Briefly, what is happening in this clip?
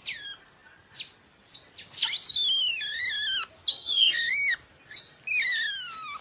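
Pet otter giving high-pitched squeaking chirps, each sliding down in pitch, in quick runs.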